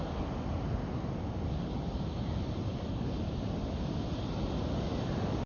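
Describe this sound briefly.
Ocean surf breaking and washing up a sandy beach, a steady rushing wash with wind buffeting the microphone.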